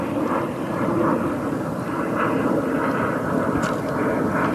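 A steady engine drone with no clear rhythm.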